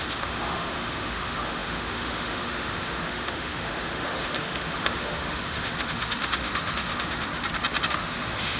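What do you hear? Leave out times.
Hand scraping and rounding over the edge of a guitar fretboard, faint small scratches over a steady background noise.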